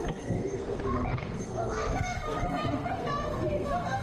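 Several riders on a river-raft water ride shrieking and laughing, with rushing, splashing water under their voices.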